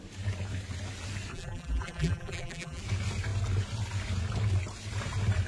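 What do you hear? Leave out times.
Tap water running and splashing into a steel pot of rice, with the swishing of hands rubbing the rice grains in the water to rinse them.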